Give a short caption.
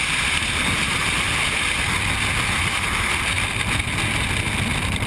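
Loud, steady rush of freefall wind buffeting a skydiver's helmet-mounted camera.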